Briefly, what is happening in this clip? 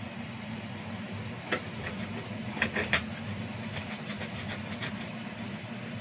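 Stone pestle grinding spice paste in a mortar. Sharp clacks of stone on stone come now and then.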